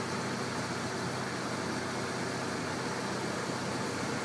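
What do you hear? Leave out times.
Water taxi's engine running steadily under way, with the wake churning and rushing behind the stern.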